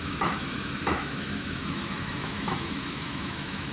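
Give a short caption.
Diced meatloaf with onion, garlic and tomato sizzling in a nonstick frying pan while being stirred with a wooden spatula: a steady frying hiss with a few sharp knocks.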